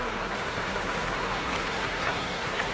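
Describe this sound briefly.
A lorry drives past on wet road.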